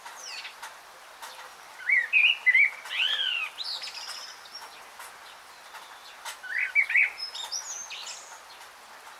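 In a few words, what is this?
songbird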